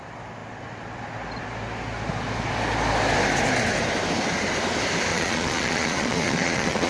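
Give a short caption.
A GWR High Speed Train with Class 43 diesel power cars passes through the station at speed.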